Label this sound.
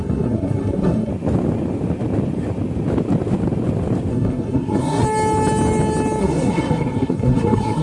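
train horn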